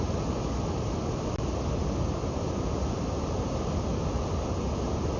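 Steady rushing of white-water river rapids, heaviest in the low range, with no breaks or changes.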